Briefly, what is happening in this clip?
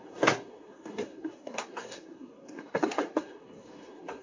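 Small hardware being handled on a tabletop: a sheet-metal chassis holding a timer and a plastic box moved and set down, giving clusters of sharp knocks and clicks.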